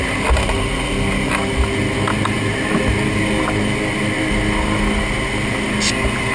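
The Exosuit's electric thrusters running, a steady machine hum of several tones heard from inside the hard diving suit, with a few sharp clicks, the loudest about half a second in. The right thruster is playing up: it later turns out to be an overheated thruster motor.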